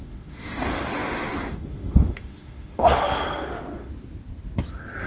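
A man's slow, heavy breathing on waking: a long breath in, then a long sighing breath out that starts sharply and fades, and a shorter breath near the end. These are the tired sighs of someone struggling to wake up.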